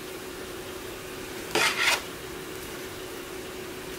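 Wooden knitting needles rubbing and knocking briefly against each other as a knit stitch is worked, a short double scrape about two seconds in. Otherwise there is only a faint steady hum.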